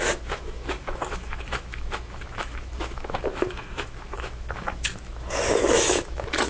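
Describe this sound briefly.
Close-miked eating of noodle soup: several loud slurps of noodles and broth, with wet chewing and small mouth clicks between them.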